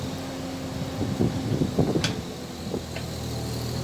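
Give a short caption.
JCB mini excavator's diesel engine running under load as the machine works its hydraulics and crawls up onto a flatbed truck, pushing off the ground with its bucket. The engine note rises and falls with the load, and metal clanks and scrapes from the tracks and bucket come in several bunches.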